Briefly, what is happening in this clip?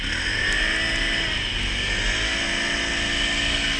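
Can-Am Renegade 570 ATV's V-twin engine accelerating as it drives through snow.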